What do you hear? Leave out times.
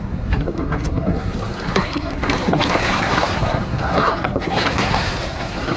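Water sloshing and splashing against the hull of a jet ski on open sea, with wind on the microphone and scattered sharp clicks and knocks.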